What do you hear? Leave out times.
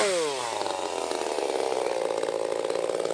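Ported Echo CS-355T 35cc two-stroke chainsaw at full throttle cutting through sugar maple.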